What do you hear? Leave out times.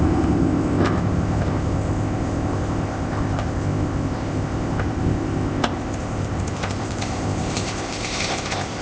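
JCB backhoe loader's diesel engine running steadily, its pitch wavering slightly, with a few sharp knocks and clatters.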